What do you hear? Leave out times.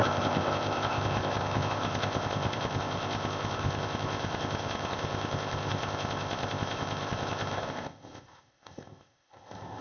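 Computerized sewing machine stitching a hem with a steady running whine.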